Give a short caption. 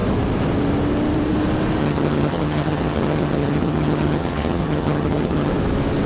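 Kawasaki Z1000SX (Ninja 1000) inline-four engine running at highway cruising speed, its pitch gently rising and dipping, under heavy wind rush on the microphone.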